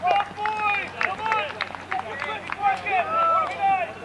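Soccer players shouting short calls to one another across the field, several voices overlapping, heard faintly.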